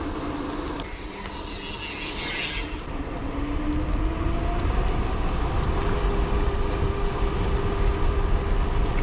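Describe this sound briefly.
Wind rumbling on the microphone of a moving mountain bike, with a hum whose pitch shifts up and down.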